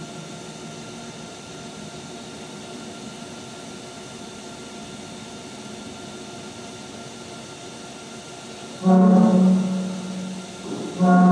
Strangely creepy industrial sound
Industrial sound, very horn like and creepy. A haunted radiator.
haunting, acoustic, vibrating, pipe, Industrial, container